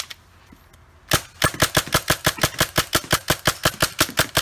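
Tacamo Bolt G36 paintball marker firing from its magazine. A single click just after the start, then, about a second later, a fast, even string of sharp shots at roughly eight a second.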